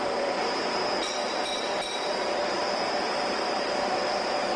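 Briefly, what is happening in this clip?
Fish feed extrusion line running: loud, steady machine noise from its motors, gear reducers and screw barrels, with several steady whining tones and a few light clinks.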